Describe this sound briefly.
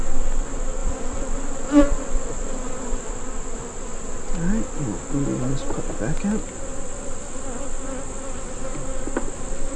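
Honeybees buzzing around an open, disturbed hive, over a steady high-pitched insect trill.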